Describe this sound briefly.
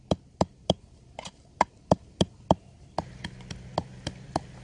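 Wooden pestle pounding black peppercorns in a wooden mortar.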